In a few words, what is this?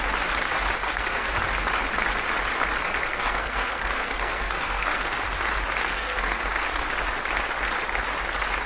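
applause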